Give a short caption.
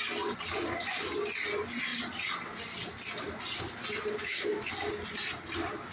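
A cow being milked by hand.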